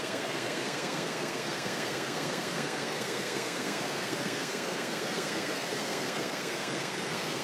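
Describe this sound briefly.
Steady, unbroken rushing of running water, like a nearby stream.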